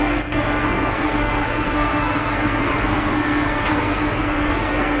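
Steady hum of a ship's machinery, a constant low drone over a wide rushing noise, with a brief click about half a second in.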